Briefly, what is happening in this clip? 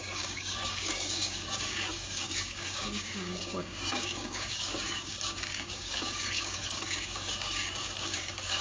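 A wooden spatula stirs sugar into a milky liquid in a rice cooker's inner pot, scraping and swishing steadily.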